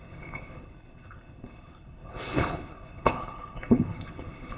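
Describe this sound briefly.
A spoon clinking and scraping against a ceramic bowl.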